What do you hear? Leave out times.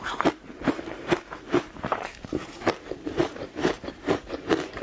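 Close-miked crunching and chewing of frozen shaved ice dusted with matcha powder.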